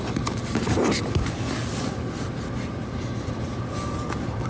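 Train-shaped plastic water bottles handled and set down on a textured surface: a sharp click at the start, a scrape and rub about a second in and a short knock just after, then only faint handling.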